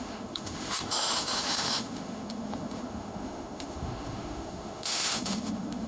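Spine of a Fallkniven Idun knife scraped hard down a ferro rod to throw sparks onto feather-stick shavings: a light tap, then a short scrape and a longer rasping one about half a second in, and another short rasping strike about four seconds later.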